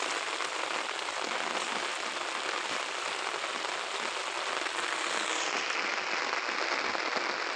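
Heavy rain falling steadily, a dense even hiss with no single drops standing out; the hiss turns a little duller about five and a half seconds in.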